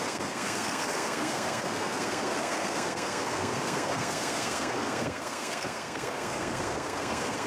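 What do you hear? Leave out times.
River rapids rushing and splashing around a canoe as it runs through standing waves, with wind noise on the microphone.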